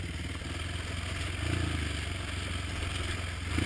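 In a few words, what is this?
ATV engine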